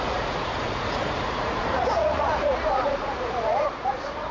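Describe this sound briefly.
Car engines on a busy street as cars drive past and accelerate, the engine pitch rising and falling several times over steady traffic noise.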